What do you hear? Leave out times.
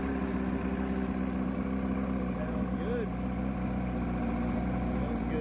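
Mercury inline-four two-stroke outboard (850, ADI ignition) running steadily at idle, freshly timed and with its carbs linked and synced, and running well.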